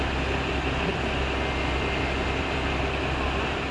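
Coach bus engine idling at the curb: a steady low rumble with an even hiss over it.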